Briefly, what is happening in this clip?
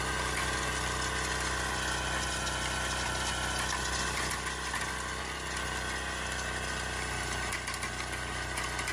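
Engine of an 8-horsepower Iseki walk-behind tiller running steadily while its bed-forming attachment works the soil.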